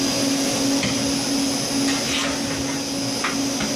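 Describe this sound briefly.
Loud, steady machine-room drone of cooling fans and air handling around an electrical switchboard.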